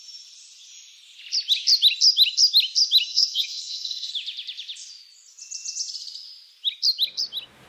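Songbirds chirping: quick series of short, high, down-slurred notes, loudest between about one and three seconds in, with another brief burst near the end.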